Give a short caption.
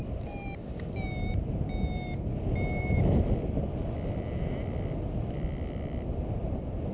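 Paraglider variometer beeping in short chirps, some sliding up in pitch, in uneven runs with gaps, the climb tone that signals lift. Under it, steady wind rush on the microphone swells in gusts.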